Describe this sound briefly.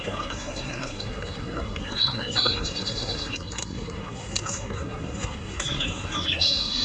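Birds chirping and calling over a steady low background hiss.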